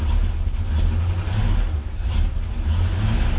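1977 Chevrolet C-10 pickup's engine running with a loud, steady low rumble while in gear against chocked wheels, the truck trying to move: the newly swapped torque converter in its TH350 automatic is now transmitting drive.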